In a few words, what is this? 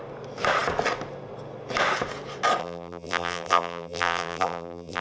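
knife chopping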